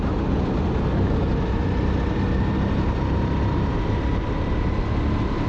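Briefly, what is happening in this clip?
Onboard sound of a Sodi GT5R rental kart's 270 cc, 9 hp single-cylinder four-stroke engine running hard at racing speed, with wind and road noise. The engine note climbs slowly and dips back several times as the kart goes from straights into corners.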